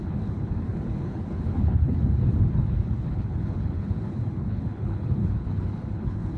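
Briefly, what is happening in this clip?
Car driving at highway speed, heard from inside the cabin: a steady low rumble of tyre and road noise, with a few brief louder bumps.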